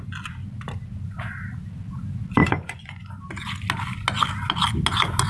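A utensil clinking and scraping against a stone mortar of ground herbs as the mix is stirred. A single sharp knock comes about halfway through, then clicks about three a second, over a steady low hum.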